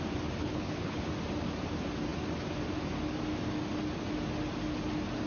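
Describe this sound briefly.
KBA Rapida 105 nine-colour sheetfed offset press running, a steady, dense mechanical noise with a constant hum.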